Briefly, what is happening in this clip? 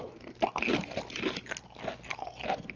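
Close-up mouth sounds of someone biting and chewing crispy fried food (chicken nuggets and Cajun fries), with dense, irregular crunches throughout.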